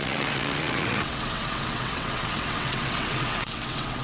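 Fish grilling on a wire grate over a charcoal stove, a steady sizzling hiss, with a steady low motor hum underneath. The hiss brightens abruptly about half a second in and shifts again near the end.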